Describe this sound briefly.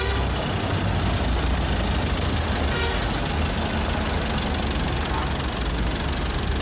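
Kubota M7000DT tractor's diesel engine running, a steady low rumble as the tractor is driven slowly, with a few short higher sounds over it.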